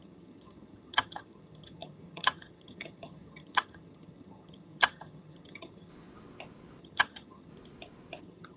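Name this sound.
computer mouse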